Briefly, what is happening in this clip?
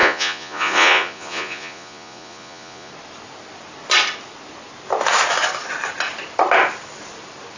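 Small plastic phone accessories (wired earphones, earbud tips, charger) handled and set down on a glass tabletop: a handful of short clicks and clatters with quiet gaps between them.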